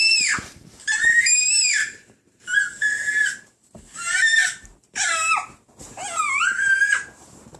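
Baby squealing: six high-pitched squeals in a row, each about half a second to a second long, with the pitch bending up and down.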